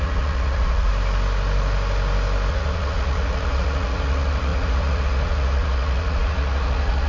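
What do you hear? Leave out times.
A pneumatic nail gun fires about half a dozen nails into plywood sheathing in quick succession.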